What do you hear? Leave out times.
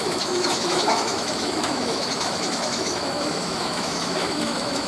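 Doves cooing low and repeatedly among other birds.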